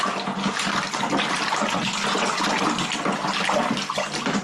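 A long plastic spoon stirring sugar into hot water in a plastic fermenting bucket: liquid swishing and sloshing, with quick ticks of the spoon against the bucket sides. It stops shortly before the end.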